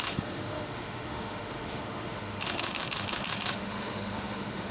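Camera shutter clicks: a single shot, then a fast burst of about a dozen shots about two and a half seconds in. Underneath is the steady hum of a Bombardier Flexity tram rolling slowly past.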